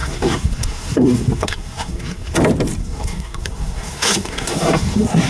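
Canoe landing against a rock shore: the paddler gets out, and the hull and a wooden paddle knock and scrape against the rock and the gunwales, one sound about every second or so. Water sloshes and wind rumbles on the microphone underneath.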